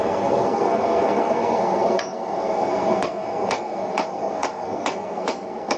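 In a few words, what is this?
hammer on anvil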